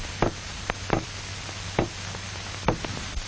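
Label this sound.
film soundtrack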